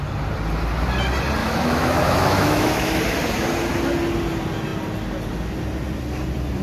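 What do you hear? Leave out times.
Street traffic: a minibus drives past close by, its engine note rising as it accelerates. Later comes a loud low rumble.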